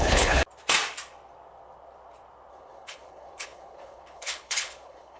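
A loud rushing noise cuts off abruptly under a second in. Then come six sharp cracks of a Sig Sauer MPX .177 semi-automatic pellet pistol firing on high-pressure air from a bulk-fill tank: a quick pair about a second in, two more around three to four seconds, and another quick pair near the end.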